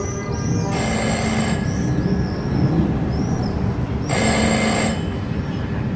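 A bell-like ringing in two short bursts, one about half a second in and one about four seconds in, the way a telephone rings. Under it runs a steady scatter of short high chirps.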